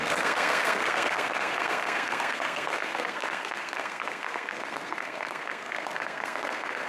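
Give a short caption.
Audience applauding.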